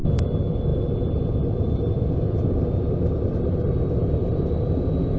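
A sharp click at the very start, then the steady low rumble of a Siemens Charger diesel-electric passenger locomotive running at a station platform, with a faint steady high whine over it.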